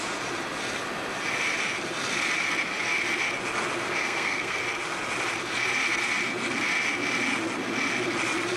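Steady rushing drone with a high tone that comes and goes, and a lower hum that grows stronger near the end.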